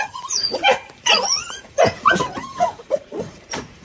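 Dogs whining and yipping in many short, high, sliding calls: the excited greeting of dogs meeting their owner again after days apart.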